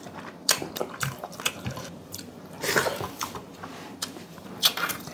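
Close-up eating sounds: chewing and small wet mouth clicks as a mouthful of rice and dal is eaten by hand, with scattered light ticks and a brief louder smacking noise about three seconds in, picked up by a clip-on microphone on the eater's chest.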